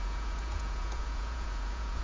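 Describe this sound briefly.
Computer keyboard typing: irregular runs of keystroke clicks, over a steady low hum with a faint steady whine.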